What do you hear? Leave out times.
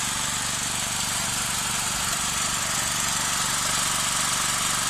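Portable generator's air-cooled single-cylinder engine, converted to run on bottled gas, running steadily at constant speed.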